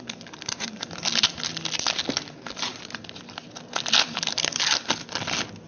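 Foil wrapper of a 2012 Topps Series 2 baseball card pack crinkling and tearing as it is pulled open by hand, in two spells of loud crackling.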